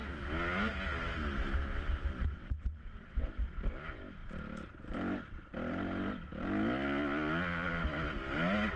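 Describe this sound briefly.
Motocross bike engine revving up and dropping off again and again as the rider throttles, shifts and backs off through the track's corners and jumps, with a few short cuts in throttle. Wind rumbles on the helmet-mounted microphone underneath.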